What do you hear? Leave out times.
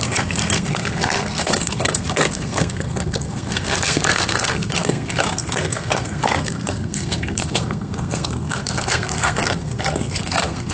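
A dog crunching dry kibble from a stainless steel bowl: clusters of sharp crunches and clicks as it bites and chews, broken by short pauses.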